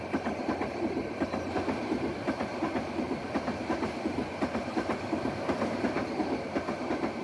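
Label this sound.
train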